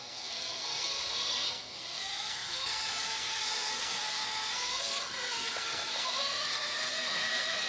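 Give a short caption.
Small wheeled robot rover's electric drive motors running as it drives across the floor: a steady hiss with a whine that wavers up and down in pitch.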